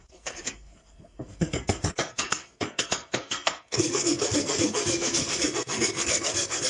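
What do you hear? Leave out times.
Woodworking at a bench.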